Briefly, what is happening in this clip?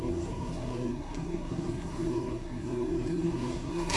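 A steady low mechanical hum with a constant droning tone.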